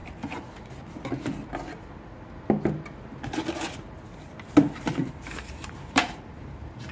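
Cardboard shipping box rustling and scraping as a shrink-wrapped cylindrical watch box is pulled out of it and handled on a hard tabletop, with four sharp knocks, the loudest about four and a half seconds in.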